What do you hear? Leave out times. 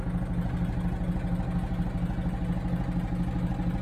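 Yamaha inboard marine diesel engine idling steadily at about 500 rpm.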